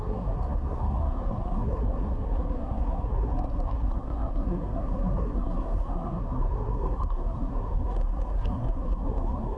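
A car heard from inside its cabin while driving: a deep, steady rumble of engine and road noise with a hum whose pitch sags slightly about halfway through.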